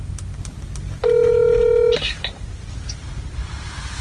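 A phone's ringing tone heard over speakerphone: one steady beep about a second long that cuts off suddenly as the call is answered, followed by a couple of faint clicks.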